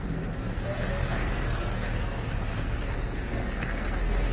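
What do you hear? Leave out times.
Small sea waves washing along the shore in a steady wash of noise, with faint low sounds underneath.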